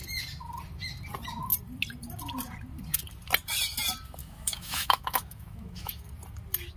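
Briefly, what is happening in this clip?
Stone roller grinding wet ginger-garlic paste on a flat grinding stone (sil-batta).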